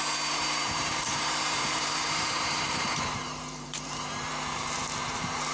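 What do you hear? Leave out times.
Electric heat gun, just repaired with its broken heating-element wire rejoined, running and blowing hot air. It works again.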